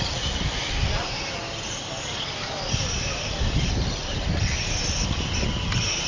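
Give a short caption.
Electric radio-controlled M-chassis cars racing around the track, their motors whining high and rising and falling in pitch as they pass.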